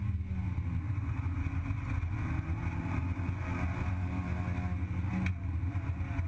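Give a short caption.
Race car engine heard from inside its own cabin, running hard at high revs for long stretches.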